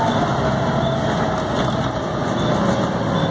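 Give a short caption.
Volvo B7TL bus's 7.3-litre Euro III diesel engine running on the road.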